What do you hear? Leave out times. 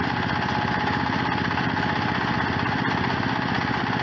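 Small single-cylinder diesel engine running steadily under load, driving a paddy thresher's drum as rice sheaves are fed in, with a steady whine over the engine note.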